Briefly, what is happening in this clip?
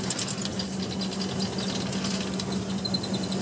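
Steady running noise of a vehicle: a constant low hum under an even rumble.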